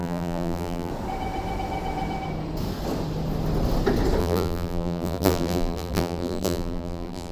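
Singapore MRT train and platform screen doors closing at a station. A steady warning tone sounds for about a second over the hum of the standing train. Then the doors slide shut with a run of knocks and clunks, the loudest a little over halfway through.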